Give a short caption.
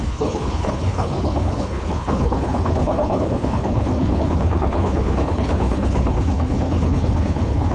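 A boat ride's chain lift hauling a boat up its ramp.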